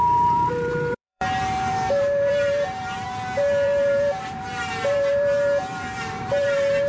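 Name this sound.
level-crossing alarm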